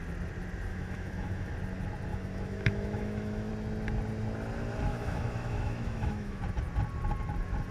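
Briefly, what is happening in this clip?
Kymco scooter engine running under way, heard with wind and road noise.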